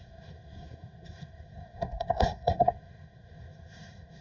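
Hands working nylon paracord on a towel: faint handling rustle, broken by a quick run of sharp clicks and knocks about one and a half to two and a half seconds in, one much louder than the others.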